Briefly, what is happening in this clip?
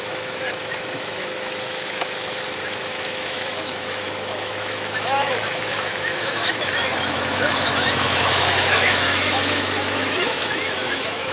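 Outdoor roadside ambience with indistinct voices of spectators.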